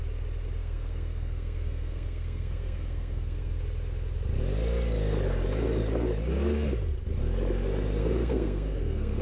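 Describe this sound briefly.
Adventure motorcycle engine running.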